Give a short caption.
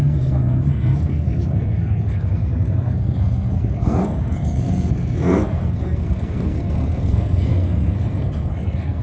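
Car engine idling steadily, with a crowd talking.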